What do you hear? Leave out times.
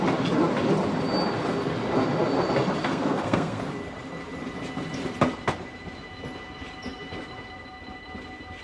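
Dutch NS commuter train passing over an automatic flashing-light level crossing.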